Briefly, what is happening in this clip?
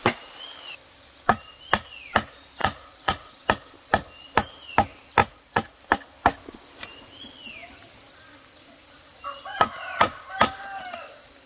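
A steel blade chopping and being knocked into bamboo poles.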